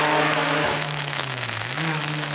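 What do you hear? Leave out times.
Historic rally car engine running hard on a closed night stage.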